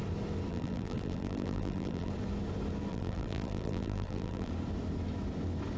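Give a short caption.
Airbus A380's Rolls-Royce Trent 900 engines heard from inside the cabin while taxiing: a steady drone with a low hum and a thin steady tone above it.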